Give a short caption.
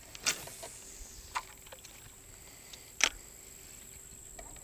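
A few light clicks and knocks of fishing tackle being handled in a boat.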